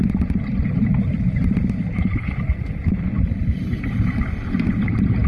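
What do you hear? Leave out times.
Muffled underwater rumble heard through a camera underwater.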